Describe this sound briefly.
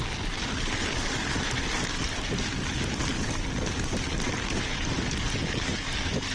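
Wind noise on the microphone as a mountain bike rolls along a gravel dirt road, with the tyres crunching over the gravel and the bike rattling.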